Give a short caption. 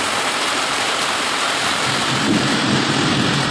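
Heavy monsoon rainfall, a steady hiss.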